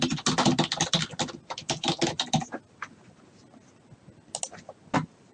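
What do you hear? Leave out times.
Typing on a computer keyboard.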